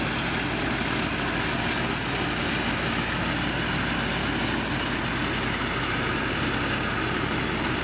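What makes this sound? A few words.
thresher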